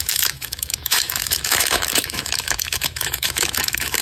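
Foil trading-card booster pack crinkling and tearing as it is ripped open by hand. It is a rapid run of crackles, with two louder rips about a second in and just under two seconds in.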